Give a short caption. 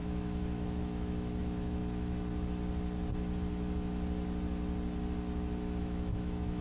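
Steady, low-level electrical hum made of several steady tones over a faint hiss, with a few faint clicks scattered through.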